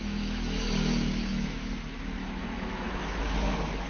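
A motor vehicle's engine running past, swelling to a peak about a second in and again near the end.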